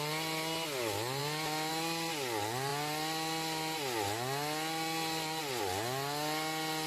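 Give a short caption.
Petrol chainsaw running at high revs and cutting lengthwise through timber.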